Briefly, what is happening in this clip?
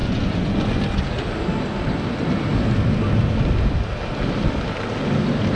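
Steady wind buffeting the microphone over the rumble of a golf cart rolling along pavement.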